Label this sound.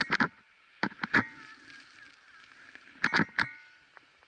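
skis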